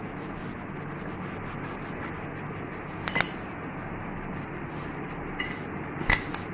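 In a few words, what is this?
metal lid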